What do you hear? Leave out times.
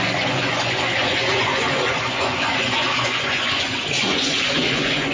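Water sloshing and splashing as a plastic dipper scoops it from the bottom of a water tank.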